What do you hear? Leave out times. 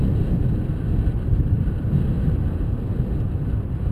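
Wind buffeting the microphone of a camera on a moving bicycle, a steady low rumble.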